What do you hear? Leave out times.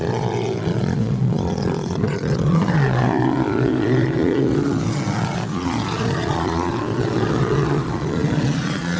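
Motocross dirt bike engines revving hard as the bikes race past. The engine note rises and falls as riders accelerate and shift gears.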